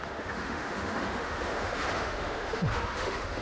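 Sea water lapping and splashing against a fishing kayak, with a dull knock about three seconds in.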